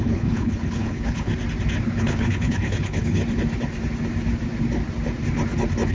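Black felt-tip marker rubbing on textured paper as a letter is coloured in, with many quick back-and-forth strokes, faint, over a low steady hum.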